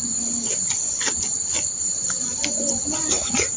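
Steady high-pitched chorus of insects. Over it come a few faint clicks and soft mouth sounds from someone eating by hand.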